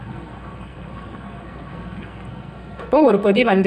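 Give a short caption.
Coconut-based black chickpea curry simmering in a steel pot, with a soft, steady bubbling.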